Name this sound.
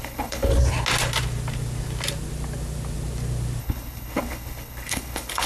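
clicks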